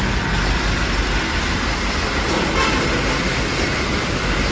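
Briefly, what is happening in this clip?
Street traffic with a bus engine running, growing steadily louder.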